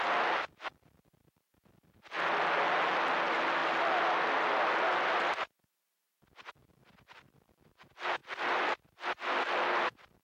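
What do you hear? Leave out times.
A CB radio receiver on channel 28 (27.285 MHz) breaking squelch on static.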